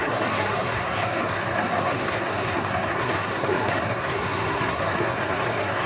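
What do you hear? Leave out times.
Lapidary grinder's motor running steadily with a 600-grit diamond wheel, and the hiss of opal being ground wet against the wheel.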